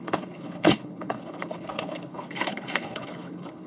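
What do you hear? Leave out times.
Irregular light clicks and ticks of a hand screwdriver turning the mounting screws of light switches in a wall box, with metal switch straps being handled, over a steady low hum.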